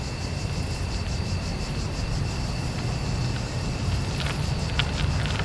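Crickets chirping steadily in a low night-time ambience with a faint rumble, slowly growing louder. Near the end an owl's hoot begins.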